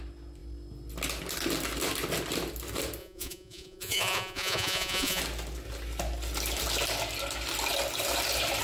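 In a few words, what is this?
pasta bag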